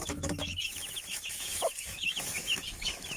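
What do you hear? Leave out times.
Young chicks peeping in a dense, rapid high chatter, with a hen's short clucks breaking in a few times.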